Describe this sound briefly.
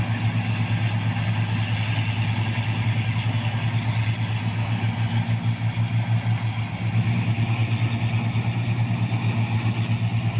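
New Holland 1545 combine harvesters running steadily while harvesting rice: the engine and threshing machinery make a strong, steady low hum.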